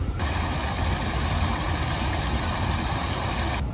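Steady outdoor background noise: a low rumble with an even hiss over it that starts about half a second in and cuts off abruptly just before the end.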